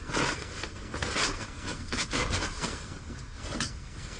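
Rustling and scraping with irregular clicks and knocks as a cot is pushed and worked into a small pop-up ice-fishing shelter, with one sharper knock a little before the end.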